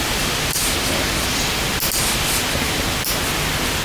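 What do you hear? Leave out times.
Computer mouse clicking.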